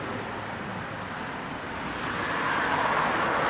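Road traffic: a steady hum of tyres and engines, swelling as a car passes about three seconds in.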